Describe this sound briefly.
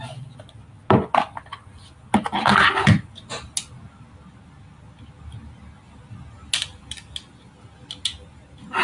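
Sporadic clicks and short knocks of things being handled at a desk.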